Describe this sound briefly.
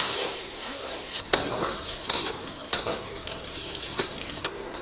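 Cubes of pork belly sizzling in oil in a hot wok as their fat renders out, with a metal spatula scraping and knocking against the wok as they are stirred.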